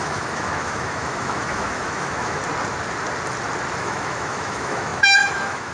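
Heavy rain pouring onto a flooded street, a steady hiss. About five seconds in, a vehicle horn gives one short toot.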